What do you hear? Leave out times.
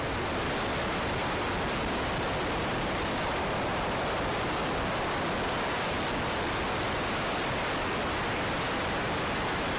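DJI S800 hexacopter's motors and propellers heard from its onboard camera, mixed with wind buffeting the microphone: a very loud, steady rushing noise that does not change.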